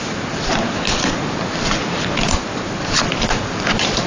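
Yu-Gi-Oh trading cards being handled and slid against one another, with a handful of sharp, light clicks and snaps at uneven intervals as cards are flipped and moved through the hand.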